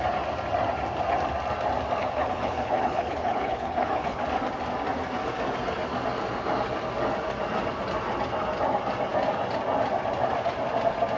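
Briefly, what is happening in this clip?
7mm-scale model trains running on the layout's track: a steady running noise of wheels on rail and model motors.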